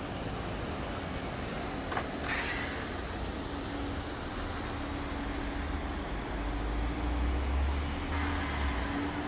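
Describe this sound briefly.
Solaris Trollino 18 articulated trolleybus with Škoda electric drive running in street traffic, a steady electric hum over road noise, with a few sharp clicks.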